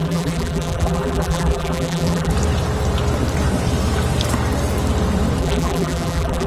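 Water boiling steadily in a large covered cooking pot, a low rumble with faint scattered pops and ticks.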